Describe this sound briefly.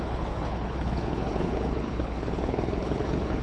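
Suzuki Address 125 scooter's single-cylinder engine idling at a standstill.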